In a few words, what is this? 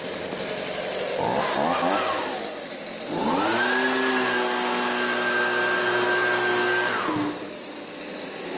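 leaf blower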